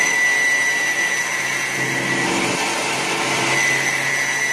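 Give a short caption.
CNC wood lathe turning a wooden spindle: a steady, high-pitched machine whine over a lower hum and the hiss of cutting, with the whine dipping briefly several times.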